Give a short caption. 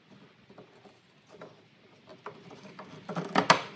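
Wooden pieces of a half-lap grid being fitted and pressed together on a workbench: scattered light knocks, taps and scrapes of wood on wood.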